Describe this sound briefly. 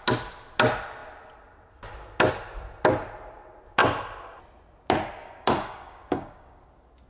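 Hammer blows on the wooden rafters of a roof frame.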